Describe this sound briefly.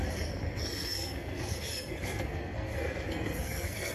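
Coal hopper wagons of a freight train rolling past close by: a steady rumble of wheels on rail.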